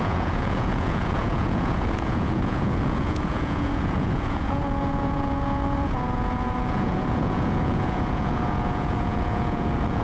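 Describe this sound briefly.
Kawasaki Ninja H2's supercharged inline-four pulling hard at highway speed.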